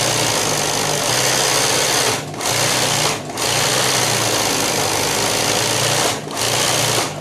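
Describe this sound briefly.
Industrial sewing machine doing free-motion embroidery, running fast in bursts with short stops as the fabric is moved. Its motor hums steadily through the pauses.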